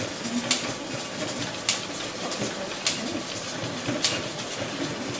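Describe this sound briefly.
Posamenter silk-ribbon loom running: a steady mechanical clatter.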